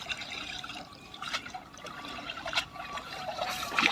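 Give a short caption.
Water trickling and dripping from a wet cast net as it is gathered up by hand in shallow pond water, with small splashes of wading.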